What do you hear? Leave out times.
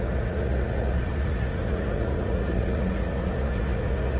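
Husqvarna Svartpilen 401's single-cylinder engine through its stock exhaust, cruising at a steady speed on the motorway.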